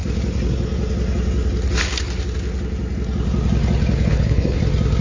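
Chevrolet Z71 pickup truck's engine idling with a steady low rumble, growing a little louder in the second half. A brief clatter about two seconds in.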